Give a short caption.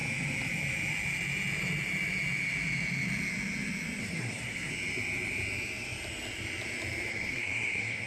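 HO scale Proto 2000 USRA 0-6-0 model steam locomotive running slowly on standard DC with no sound decoder: the motor and gear drive give a steady high whine over a low rumble of the wheels on the rails.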